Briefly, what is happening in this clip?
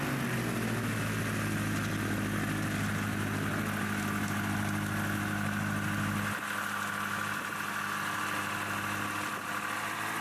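Dragonfly ultralight tug's two-stroke engine running on the ground.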